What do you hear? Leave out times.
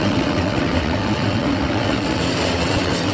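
Norfolk Southern intermodal train of stack and trailer cars rolling past.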